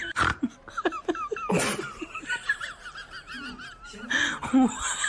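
People laughing in short repeated bursts, with high wavering squeals over the laughter.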